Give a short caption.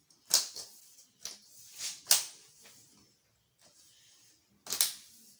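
Plastic clips along the frame of a Samsung LED TV panel being pulled loose: a series of sharp clicks and clacks at irregular intervals, with light rustling of handling between them.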